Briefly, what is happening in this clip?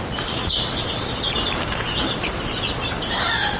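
Emu chick peeping: many short, high-pitched chirping whistles, with scattered light clicks and taps.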